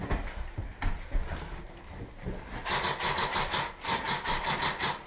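Airsoft MP5K firing a rapid string of about fifteen sharp shots, starting about two and a half seconds in and lasting a little over two seconds. A few scattered clicks come before it.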